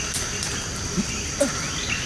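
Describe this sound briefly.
Forest ambience: a steady insect drone with many short bird chirps and scattered sharp clicks.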